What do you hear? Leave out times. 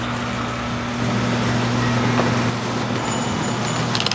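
Toy trains running on a model railroad layout.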